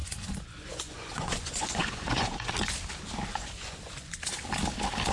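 Mangrove twigs and leaves rustling and snapping as someone forces through the thicket, with irregular cracks and knocks, the loudest about halfway through and near the end.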